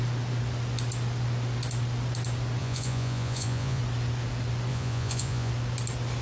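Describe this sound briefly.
Computer mouse clicking: sharp, single clicks at irregular intervals, a couple of dozen in all, over a steady low hum.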